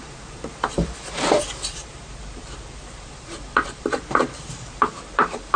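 Plywood pieces handled on a workbench during a glue-up: a short scraping rub about one and a half seconds in, then a run of light, sharp wooden knocks and clacks over the last two and a half seconds.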